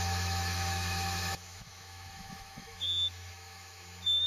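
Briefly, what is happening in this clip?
The CNC3018's spindle motor runs steadily, spinning a plastic rod while the lathe tool cuts a profile turn, with a few sharp knocks during the cut.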